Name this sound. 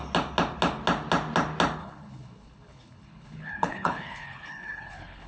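hammer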